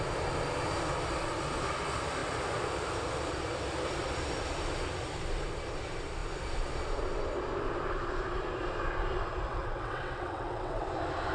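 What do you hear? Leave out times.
Jet aircraft engines running steadily.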